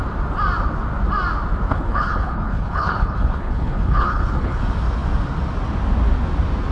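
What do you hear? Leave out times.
Crow cawing: a run of about seven evenly spaced caws.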